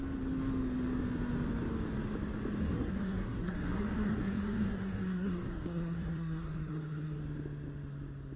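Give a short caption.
Suzuki Bandit's inline-four engine running under way, its pitch rising and falling with the throttle.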